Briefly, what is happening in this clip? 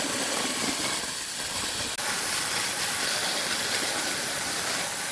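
Bandsaw running and cutting a curve through a thick softwood panel.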